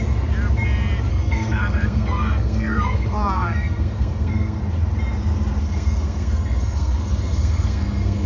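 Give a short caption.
Freight trains passing close: Union Pacific diesel locomotives drone low and steady as they come alongside, while a string of autorack cars rolls by on the adjacent track with a constant noise of steel wheels on rail.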